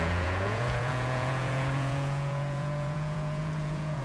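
Car engine accelerating, heard from inside the cabin over road noise. Its note steps up about half a second in, creeps slowly higher, then drops near the end.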